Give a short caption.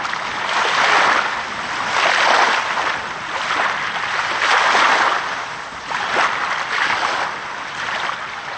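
Small waves gently breaking and washing onto a sandy beach at close range.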